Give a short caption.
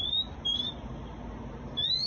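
Caged oriental magpie-robin singing.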